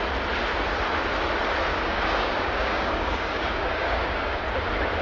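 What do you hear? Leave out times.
Jet engines of an Airbus A330-300 airliner, its Rolls-Royce Trent 700 turbofans, making a steady rushing roar that slowly eases off.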